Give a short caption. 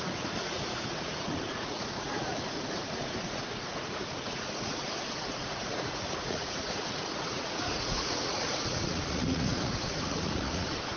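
Muddy floodwater rushing down a street in a steady torrent after heavy rain, a continuous even rush of water.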